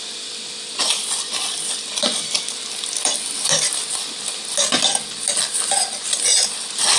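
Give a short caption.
Chapati frying in oil in a non-stick pan, with a metal spoon scraping and tapping as it spreads the oil over the flatbread.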